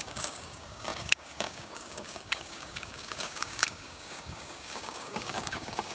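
Scattered small clicks and rustles of hands handling a freshly caught pickerel while it is bled at the gills, over a low rumbling background.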